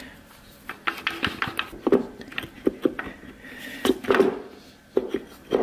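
Irregular metal clicks and light clunks as a 4L80E transmission's overdrive drum and input shaft are twisted back and forth by hand to seat the drum onto its clutch plates inside the case.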